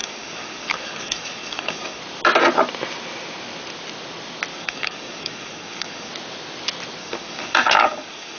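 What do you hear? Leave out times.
Scissors cutting excess clear tape on a cardstock piece.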